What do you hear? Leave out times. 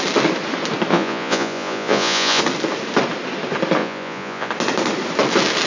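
Fireworks going off in a continuous barrage.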